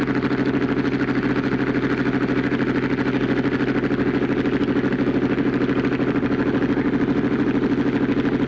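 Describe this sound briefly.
Dragster engine idling loudly with a fast, even lope.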